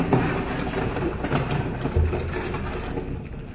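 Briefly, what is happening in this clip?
Garbage truck working.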